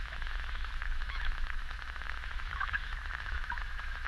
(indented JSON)
{
  "title": "Jūrmala, Latvia, Lielupe underwater",
  "date": "2020-07-23 10:15:00",
  "description": "hydrophome in river Lielupe",
  "latitude": "56.97",
  "longitude": "23.80",
  "timezone": "Europe/Riga"
}